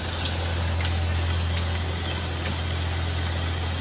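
Rubber tyre-cord shredder and its belt conveyor running: a loud, steady low machine hum with a few faint ticks.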